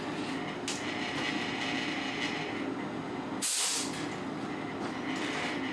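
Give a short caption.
Ridgid benchtop drill press running steadily while drilling steel armor scales.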